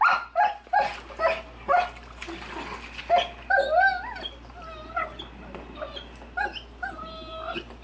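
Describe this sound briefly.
Rottweiler barking at a rock in its paddling pool.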